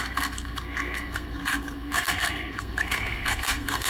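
GAN 356 M magnetic 3x3 speed cube being turned by hand: irregular light plastic clicks, about one or two a second, as its layers are turned.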